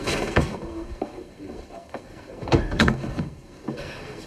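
Cardboard box and packaging being handled: rustling and knocks in three clusters, near the start, about three seconds in, and a sharp knock near the end.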